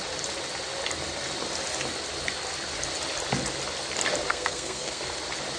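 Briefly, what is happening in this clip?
Battered chicken pieces deep-frying in hot oil in a kadai: a steady sizzle with scattered crackles and pops.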